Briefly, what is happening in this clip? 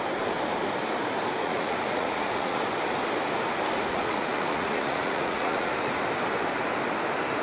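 Steady rush of white water tumbling over rocks in a creek, running high with water discharged from a hydroelectric powerhouse's turbine.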